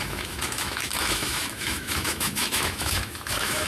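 Clear plastic bag crinkling faintly as it is handled and opened, in small irregular crackles.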